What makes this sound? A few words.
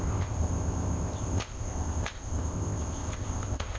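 insect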